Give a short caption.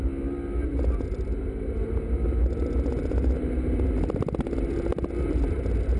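Honda Civic Type R FD2's 2.0-litre four-cylinder engine heard from inside the cabin, driven hard, its pitch climbing and dropping repeatedly through the gears. A heavy low rumble runs underneath.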